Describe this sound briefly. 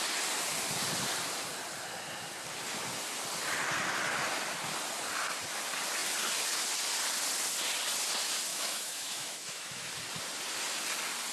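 Wind buffeting the microphone of a moving skier.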